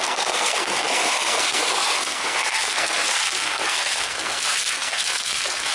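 Floodwater sloshing and splashing steadily as legs wade through knee-deep water.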